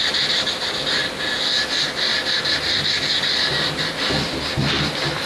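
A gloved hand rubbing stain into a wooden bass guitar body with a pad: quick back-and-forth wiping strokes, about four a second, that stop about four seconds in.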